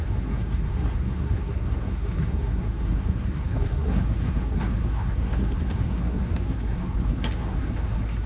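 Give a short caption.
Toyota motorhome driving slowly, heard from inside the cab.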